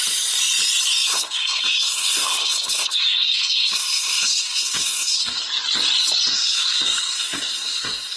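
Espresso machine steam wand hissing into milk in a stainless steel pitcher as the milk froths, with frequent small pops and crackles; the hiss grows somewhat quieter toward the end.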